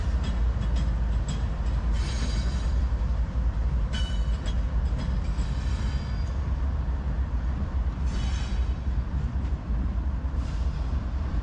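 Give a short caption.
A lash-up of diesel-electric freight locomotives rolling past close by: a loud, steady low rumble of engines and wheels on rail.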